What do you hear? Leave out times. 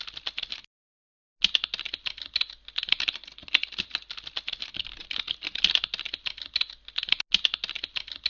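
Keyboard typing keystrokes, a fast, uneven run of sharp clicks.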